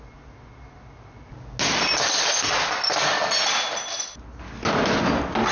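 Window glass shattering suddenly about two seconds in, with shards tinkling and falling for a couple of seconds, then a second crash of breaking glass a little before five seconds in.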